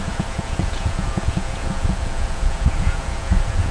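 Handling noise as cloth bloomers are pulled on over a silicone doll's legs: fabric rustling with many soft, irregular low bumps.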